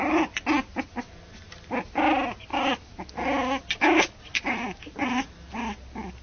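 One-month-old Cairn Terrier puppy making a rapid string of short, high growls and yips in play-fighting, about two a second, dying away near the end.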